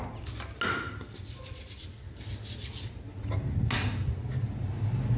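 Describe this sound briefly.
Knocks and scrapes of a metal sand-casting flask and small tools being handled.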